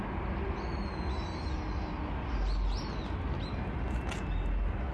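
Birds chirping in short, high whistly notes over a steady low rumble.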